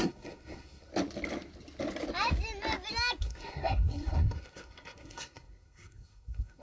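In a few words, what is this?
voice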